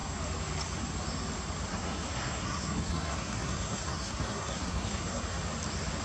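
Steady outdoor ambience: insects droning with one constant high whine, over a low rumble.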